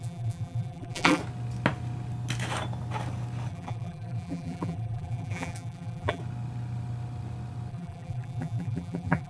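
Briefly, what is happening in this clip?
Small plastic jars of embossing powder being picked up and set down on a tabletop: a few light clicks and knocks.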